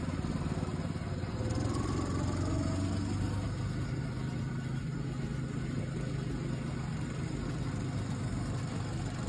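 Small go-kart engines running on a track: a steady low drone, with a few short rising whines in the first few seconds.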